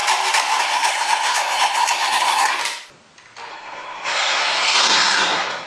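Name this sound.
table saw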